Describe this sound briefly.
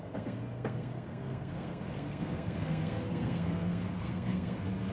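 71-605 (KTM-5) tram running along the line and picking up speed.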